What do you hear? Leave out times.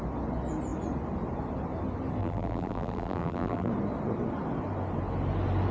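Steady city street ambience dominated by a low traffic rumble.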